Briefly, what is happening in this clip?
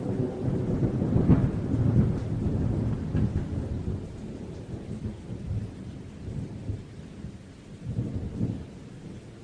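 Thunderstorm.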